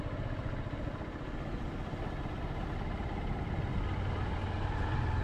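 Single-cylinder-style motorcycle engine running steadily at low speed while riding over a rough dirt and gravel road, getting a little louder toward the end.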